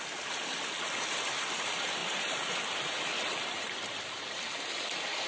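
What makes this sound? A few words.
water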